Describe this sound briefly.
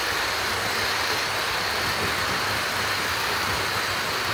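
Model train running past, a diesel locomotive hauling a long rake of tank and cement wagons: a steady whir and rolling of small wheels on sectional track laid on a bare wooden floor.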